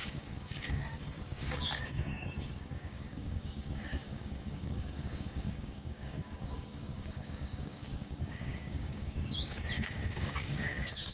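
Small birds singing and calling: high chirps, a couple of swooping whistled notes, and rapid trills about four and a half seconds in and again from about nine and a half seconds in, over a low background rumble.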